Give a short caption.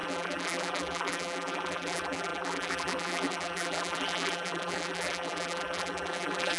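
Indoor swimming pool ambience: a steady rushing of water.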